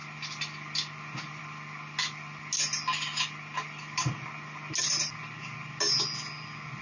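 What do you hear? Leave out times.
Light metallic clicks and taps as parts are handled and fitted on an air compressor's pump head, scattered and irregular.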